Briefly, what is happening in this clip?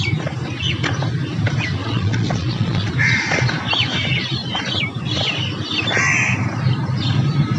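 Crows cawing.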